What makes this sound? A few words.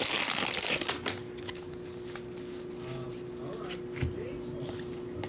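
card pack wrapper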